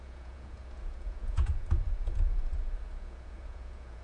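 Computer keyboard keys clicking: a short run of about five clicks with dull thumps, from about one and a half to nearly three seconds in.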